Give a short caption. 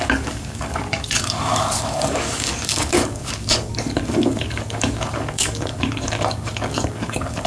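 Close-up chewing and biting of large custard-cream puffs drizzled with melted Nutella chocolate. Soft wet mouth sounds are broken by many irregular small crackles and clicks.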